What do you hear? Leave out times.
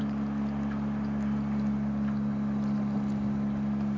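Honda 8 hp four-stroke outboard motor running steadily at speed, driving a small open boat.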